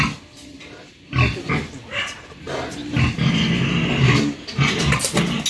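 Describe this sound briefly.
Alabai dog growling in low, rough bursts: short ones.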